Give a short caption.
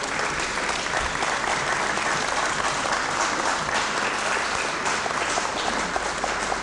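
Large audience applauding.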